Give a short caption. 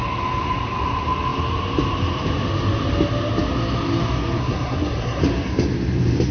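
Double-deck electric suburban train pulling out.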